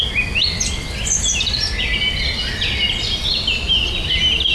Veuvey-sur-Ouche, France - Bouhey forest
Passing through the Bouhey forest in Veuvey-Sur-Ouche, a clearing was full of birds shouts. This happy landscape made me think to put outside the recorder. Although the site is drowned by a significant wind, springtime atmosphere with Eurasian Blackcap and Common Chiffchaff is particularly pleasant. Regularly hornbeam branches clashes.
La Bussière-sur-Ouche, France